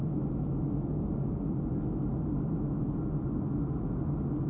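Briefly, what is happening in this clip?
Steady cabin drone inside a Boeing 737-800 in flight: a low rumble of engine and airflow noise.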